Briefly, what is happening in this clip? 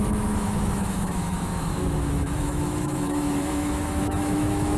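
Kawasaki ZX-6R inline-four sport-bike engine running hard at track speed.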